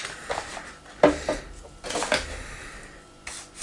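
A XILETU camera tripod's telescoping legs being handled as the sections are pulled out and locked: a few scattered clicks and knocks, the sharpest about a second in, over quiet room tone.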